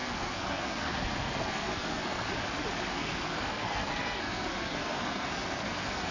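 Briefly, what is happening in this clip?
Steady rush of a small river waterfall pouring into a rocky pool.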